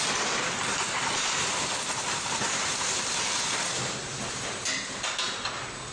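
Automatic chain-link fence weaving machine running: a continuous metallic clatter and hiss, with a few sharp clicks about four and a half seconds in.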